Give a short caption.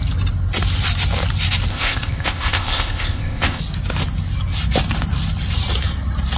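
Insects trilling steadily at one high pitch over a steady low hum.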